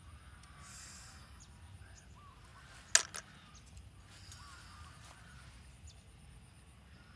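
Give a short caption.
Cooked snails being picked out of a metal wok by hand.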